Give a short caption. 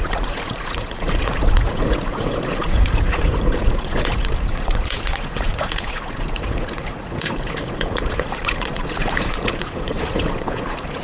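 Wood fire crackling and popping in an ammo can stove, sharp pops scattered throughout.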